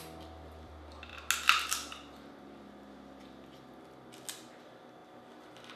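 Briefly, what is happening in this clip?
Dungeness crab shell cracking and snapping as pieces of leg are broken and the meat is picked out by hand: about ten sharp cracks in irregular clusters.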